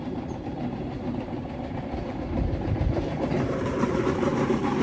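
Paddy-field drainage pump motor running with a steady mechanical rumble, pumping water out of the field; the rumble grows louder from about halfway through.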